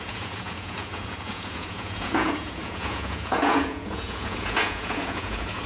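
Lumps of wood charcoal tipped from a plastic sack clatter into a sheet-metal barbecue box while the sack rustles. There are two sharper clatters about two and a half and three and a half seconds in.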